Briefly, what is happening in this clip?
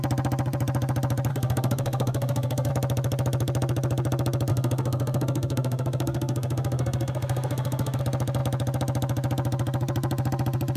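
Suzuki Raider R150 Fi single-cylinder engine through an open Vmax elbow exhaust pipe, running loud at a steady speed.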